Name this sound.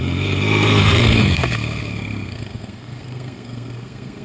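ATV engine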